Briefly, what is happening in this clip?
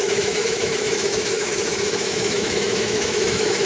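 Live-steam Connor walking-beam locomotive engine running under steam, a steady mechanical running sound mixed with escaping steam.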